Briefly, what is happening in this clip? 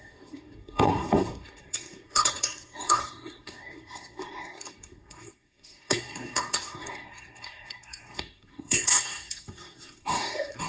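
Eating at a table: chewing with the mouth, sharp knocks and clinks of bowls on the tabletop, and small crackles of hands peeling cooked shrimp.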